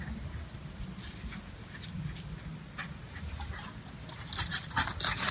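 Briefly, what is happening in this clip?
Two dogs, a small dog and a Romanian shepherd dog, running and playing on grass.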